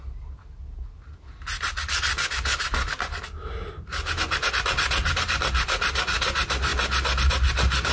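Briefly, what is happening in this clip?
Hand sanding of dried filler on a plastic model aircraft kit.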